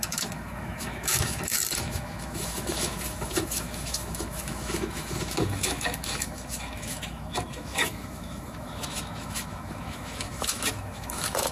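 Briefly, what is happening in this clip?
Irregular metallic clicks, taps and scraping of a hand tool and gloved hands on a car's rear hub as the 5 mm hex bolt holding the ABS sensor is undone, over a steady low hum.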